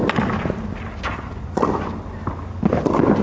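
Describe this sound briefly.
Tennis rally on a clay court.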